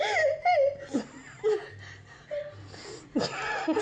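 Young child laughing in high giggles, loudest in the first second, followed by shorter, quieter bits of laughter.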